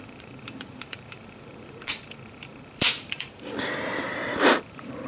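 Metal clicks and snaps of a Beretta Model 81-series .32 pistol being handled, its safety and action being worked. Light ticks come first, then a sharp click about two seconds in and a louder snap about three seconds in, followed by a short scrape that ends in a clack.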